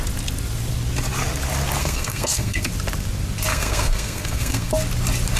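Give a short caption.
A hand mixing fish pieces in a metal bowl of thick chili, turmeric and rice-flour marinade: irregular wet squelching and slapping of the coated fish against the bowl.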